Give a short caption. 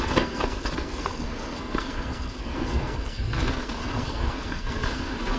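Mountain bike riding fast down a dirt trail: tyres rolling over dirt, with the bike rattling and knocking over bumps and a ratchet-like ticking from the freehub.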